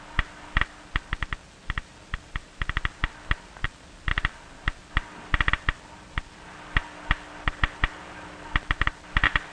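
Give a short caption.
Geiger counter clicking irregularly, some clicks coming in quick clusters, as it detects radiation from the radium paint on a watch face.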